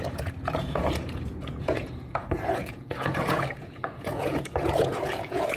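Wooden spoon stirring hominy kernels in milk in a pot, scraping the bottom and sides with irregular knocks against the pan.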